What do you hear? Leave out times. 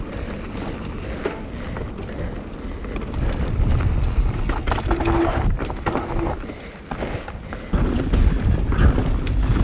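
Mountain bike riding down a dirt trail, heard from the bike or rider.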